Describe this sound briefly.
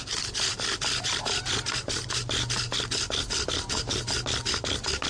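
Bow drill at work: a poplar spindle spun by a bow in a pine and willow hearth board, making a fast, rhythmic scraping squeak with each stroke of the bow while the board smokes.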